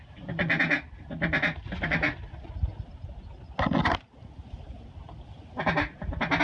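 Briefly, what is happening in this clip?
Duck quacking: loud, repeated quacks in short clusters, ending in a run of about five quacks.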